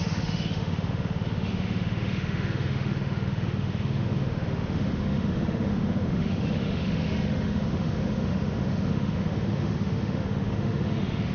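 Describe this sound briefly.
Go-kart engine running under power, heard from the driver's seat, its note rising and falling a little through the corners.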